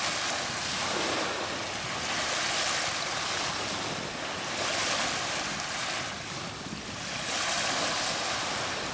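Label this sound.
ocean waves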